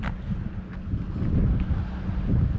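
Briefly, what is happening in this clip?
Wind buffeting the microphone.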